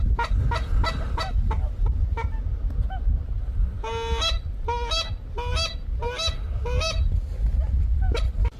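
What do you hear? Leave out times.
Wild geese honking.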